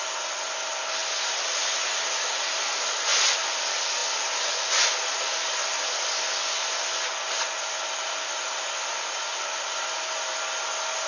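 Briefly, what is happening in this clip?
Loud, steady machine noise from an electric motor with a rushing, hissing air flow and a thin high whine.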